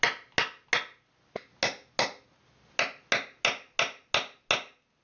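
Hammer blows setting grommets into fabric on a wooden board: about a dozen sharp strikes in quick runs of two to four, roughly three a second, stopping about a second before the end.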